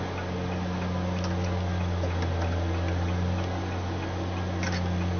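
Steady low electric motor hum from the workshop machinery, with a faint regular ticking over it. A few sharp metallic clicks come near the end.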